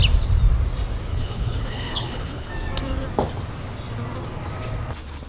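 Summer outdoor ambience: insects buzzing, with short high bird chirps scattered through. A low rumble under it eases off about four and a half seconds in.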